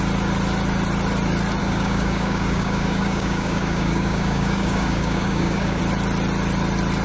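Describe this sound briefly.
Open-frame 8000 W petrol generator engine running steadily under the load of an inverter stick welder, together with the hiss and crackle of the welding arc as an electrode burns.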